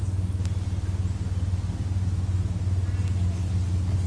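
Steady low mechanical hum, like a motor or machine running without change. It drops out abruptly for a moment near the end.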